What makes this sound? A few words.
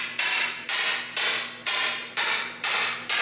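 hammer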